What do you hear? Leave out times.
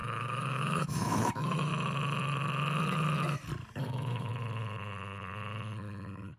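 Jack Russell terrier growling steadily and snarling with teeth bared as a hand reaches toward his stuffed toy: toy guarding.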